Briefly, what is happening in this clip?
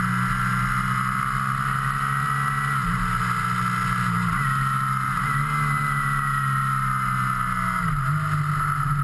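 Road vehicle's engine running steadily at cruising speed under loud wind rush.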